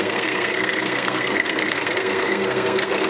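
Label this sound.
wood lathe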